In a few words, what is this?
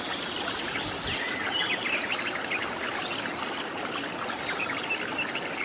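waterfall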